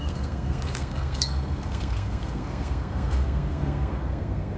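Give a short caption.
Potting soil being scooped and pressed into a small plastic plant pot by gloved hands: soft rustling and crunching.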